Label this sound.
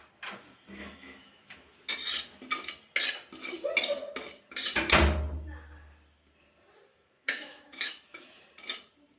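spatula in wok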